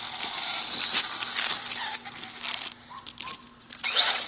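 Traxxas electric RC car's motor whining as it drives on asphalt, wavering for the first couple of seconds. About four seconds in it gives a sharp rising whine as the car accelerates.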